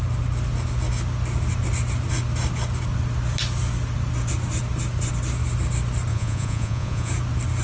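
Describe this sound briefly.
Number two pencil scratching across paper in groups of short, faint sketching strokes.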